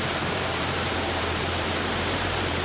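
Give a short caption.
Plaza water fountain splashing: a steady, continuous rush of falling water, with a low hum that comes and goes underneath.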